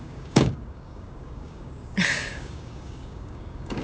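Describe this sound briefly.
A car door as a passenger gets out: small clicks and handling noises.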